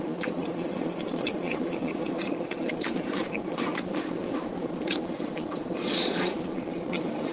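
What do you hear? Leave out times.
A person chewing a mouthful of boneless chicken wing with the mouth close to the microphone: soft wet clicks and smacks at irregular moments.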